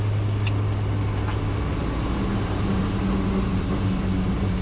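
Helicopter engine and rotors running steadily, heard as a loud, even noise with a low hum that gives way to a slightly higher hum about halfway through.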